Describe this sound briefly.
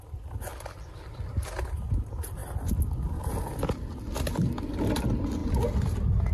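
Footsteps crunching on loose gravel, irregular steps and scuffs as someone walks slowly alongside a parked car, over a low rumble.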